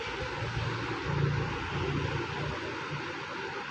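Steady background hiss with a faint low rumble underneath, even throughout, with no distinct events.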